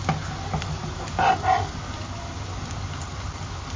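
Potato and rice-flour patties sizzling as they shallow-fry in oil in a nonstick pan, with a metal spatula clicking and scraping against the pan as it lifts a patty. The loudest scraping comes in two short strokes about one and a half seconds in.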